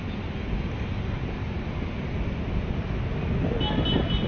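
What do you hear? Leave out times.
Steady road traffic noise from a busy multi-lane road.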